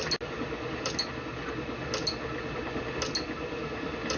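Steady hum of a small machine motor, with a faint click repeating about once a second.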